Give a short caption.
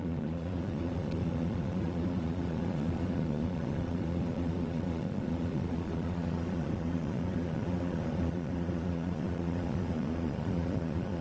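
Jet airliner cabin noise in flight, heard from a window seat over the wing: a steady, unbroken low roar of the engines and airflow, with a thin steady hum above it.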